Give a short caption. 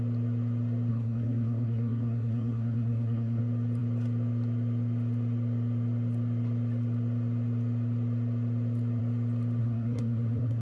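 Steady low electrical hum: one strong low tone with fainter higher overtones, unchanging throughout.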